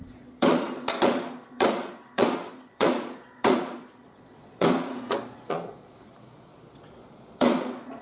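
A hand hammer striking a steel patch plate on a mower deck, about a dozen sharp blows, each with a short metallic ring. The blows come about two a second, then after a pause two more land near the end. The hammering knocks the patch edge down flush with the deck before it is tack-welded.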